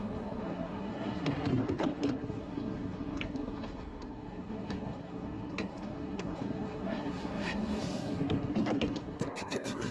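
A loaded pickup truck heard from its cab, driving slowly over rough scrapyard ground with a steady hum. Clusters of clunks and rattles come about one and a half seconds in and again about eight and a half seconds in. In the last second or two there is a quick run of clicks and scraping as the roll-up tonneau cover over the bed is rolled back.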